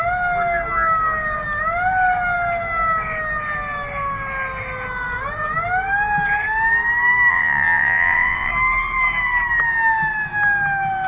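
Fire engine's siren wailing, heard from inside the cab while the truck drives on a call. Its pitch sweeps up quickly and slides slowly down several times, over a low engine and road rumble.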